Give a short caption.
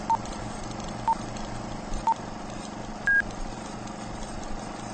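Old-film countdown intro effect.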